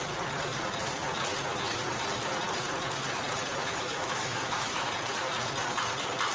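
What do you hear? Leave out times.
Sugarcane juice press running steadily on its electric motor: an even mechanical hum that stays at one level throughout.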